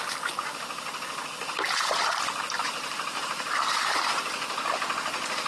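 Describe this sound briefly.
Shallow muddy water splashing and sloshing as people wade through it and scoop with buckets.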